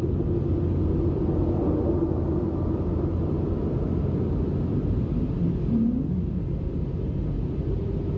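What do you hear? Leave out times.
Steady cabin rumble of a Boeing 717-200 in its climb, from its two rear-mounted Rolls-Royce BR715 turbofans and the air rushing past the fuselage.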